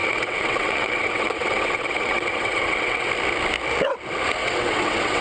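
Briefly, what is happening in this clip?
Onboard sound of an HPI Mini Trophy RC truck with a Velineon VXL-3s brushless electric system driving fast: a steady loud whine from the motor and gears over tyre and road noise, heard from the truck itself.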